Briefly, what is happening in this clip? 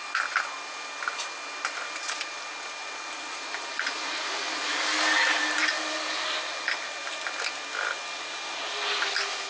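Uncapping tool scraping wax cappings off a frame of honeycomb.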